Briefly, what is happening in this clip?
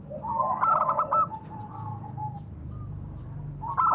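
Zebra doves (perkutut) cooing.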